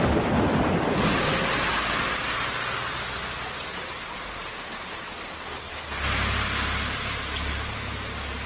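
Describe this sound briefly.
Steady heavy rain falling.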